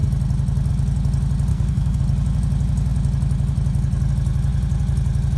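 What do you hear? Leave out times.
Harley-Davidson Road Glide Twin Cam V-twin idling through Vance and Hines Power Duals headers and Arlen Ness by Magnaflow mufflers, a steady, deep exhaust note.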